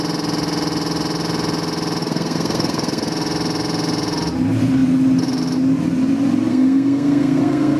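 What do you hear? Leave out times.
LS3 376 cubic inch (6.2 L) V8 crate engine on a dyno, idling steadily.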